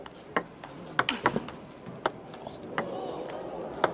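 Table tennis ball in a fast rally: a string of sharp clicks as the ball hits the rackets and the table, several a second at uneven spacing.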